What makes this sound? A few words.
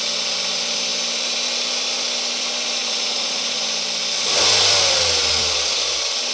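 car engine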